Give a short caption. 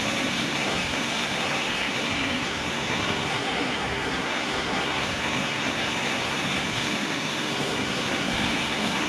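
Water-cooled diamond blade of a stone bridge saw cutting through a granite slab: a loud, steady grinding noise over a low motor hum.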